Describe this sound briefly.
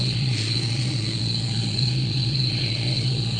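Steady high trilling of night insects, crickets, without a break, over a low steady hum.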